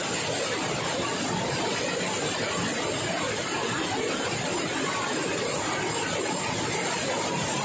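Steady rush of flowing stream water, an even hiss with no change.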